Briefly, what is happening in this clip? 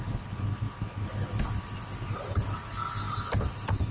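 Computer keyboard being typed on: irregular key clicks, singly and in short quick runs, over a low steady hum.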